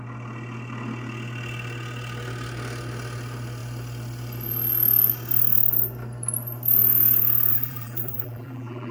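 Benchtop drill press running with a steady motor hum as the bit is fed into a cherry hardwood walking stick to bore a lanyard hole. The cutting comes in loud, high squealing bursts about four and a half and six and a half seconds in.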